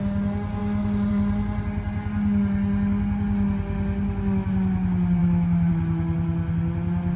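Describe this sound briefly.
Self-propelled forage harvester chopping hay, its engine and cutterhead running under load as a steady droning hum.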